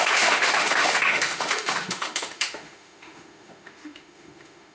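A small audience clapping, dying away about three seconds in. The room then goes quiet except for faint rustles and a short knock near the end.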